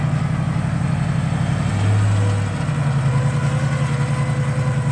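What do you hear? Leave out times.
Toyota 100-series LandCruiser V8 engine running under load as the bogged vehicle tries to drive out of soft sand, stuck to the diff and chassis rails.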